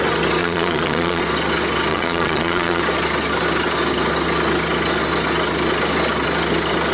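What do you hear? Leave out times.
Borewell drilling rig running steadily and loud, its engine and drilling machinery going without a break while water and slurry blow up out of the bore and splash down. Water has been struck at about 90 feet.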